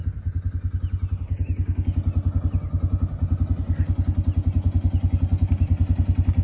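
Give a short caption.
Polaris Ranger 570 UTV's single-cylinder engine idling with a steady, even pulsing beat.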